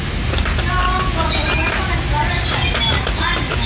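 Small metal needle file scraping in short strokes inside the plastic hub bore of a fan blade, enlarging the hole for the shaft. A steady low rumble and faint voices sit underneath.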